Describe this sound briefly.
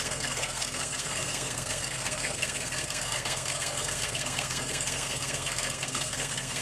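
MerCruiser 7.4 L (454) big-block V8 idling through a Corsa Captain's Call exhaust.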